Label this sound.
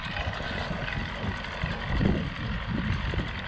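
outboard motor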